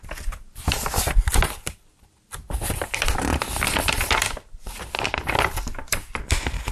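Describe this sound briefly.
Crinkly magazine pages turned by hand in quick succession: crackling, rustling paper that goes on in runs with a few short pauses.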